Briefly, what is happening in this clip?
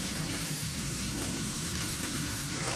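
Steady sizzling hiss of a commercial kitchen, with fries frying in the deep fryer, over a low hum.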